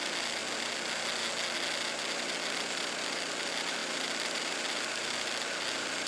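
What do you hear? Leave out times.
Woodland Mills HM122 bandsaw mill's small gasoline engine starts and runs steadily.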